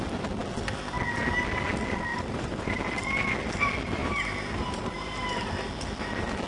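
A train on the rail line: a steady rumble with a high, wavering squeal that starts about a second in and comes and goes.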